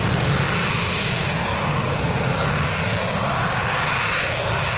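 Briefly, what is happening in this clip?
Twin J79 turbojets of a JASDF F-4 Phantom II running at takeoff power on the takeoff roll.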